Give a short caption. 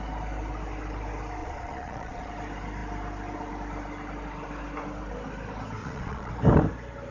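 Concrete mixer truck's diesel engine running steadily.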